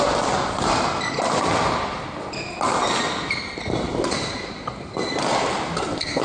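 Badminton doubles rally: about six sharp racket hits on the shuttlecock, roughly every second and a half, with shoes squeaking on the court floor in between.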